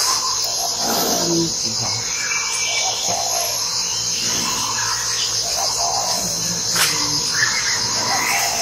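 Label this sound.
pitta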